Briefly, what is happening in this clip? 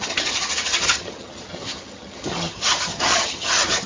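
Stiff bristle brush scrubbing oil paint onto canvas: three bursts of quick, scratchy strokes with short pauses between.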